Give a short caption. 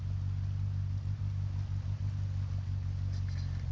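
A UTV engine idling steadily with a fast, even pulse, over the hiss of rushing floodwater.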